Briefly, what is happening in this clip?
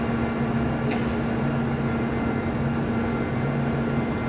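Heavy diesel engines of a mobile crane and trucks running steadily.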